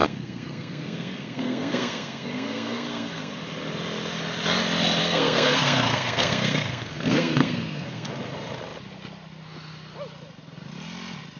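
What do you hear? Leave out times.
Dirt bike engine revving up and down again and again as it rides round a gravel track, its pitch rising and falling with each burst of throttle.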